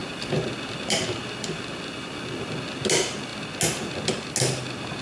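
Sharp metallic clicks from a picking tool working the lever inside a Yale post office lever lock: four clicks at uneven intervals.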